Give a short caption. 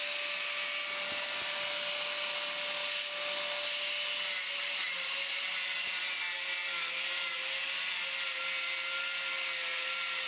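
Angle grinder running under load, its disc grinding into the steel of a Suzuki Jimny's rear chassis by the spring mount, with a steady motor whine over the grinding noise.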